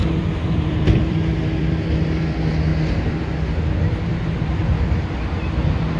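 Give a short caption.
Steady low engine hum holding one pitch over a background rumble.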